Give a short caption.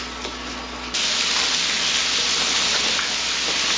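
Loud rushing, splashing water over a steady low hum. The sound shifts abruptly several times.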